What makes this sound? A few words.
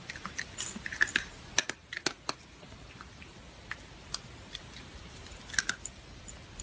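cat kibble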